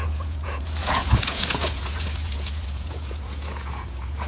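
Labrador retrievers running off across dry grass and fallen leaves: a quick flurry of scrambling footfalls and leaf crackle about a second in, over a steady low rumble.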